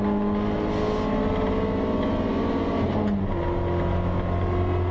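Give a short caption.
BMW E30 318is's stock 1.8-litre four-cylinder engine running loud inside the cabin.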